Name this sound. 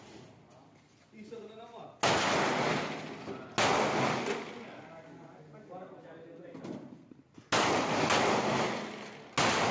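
gunshot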